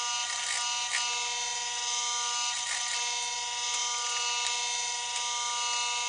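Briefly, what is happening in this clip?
Singer industrial sewing machine running with a steady buzzing hum while stitching two upholstery panels together.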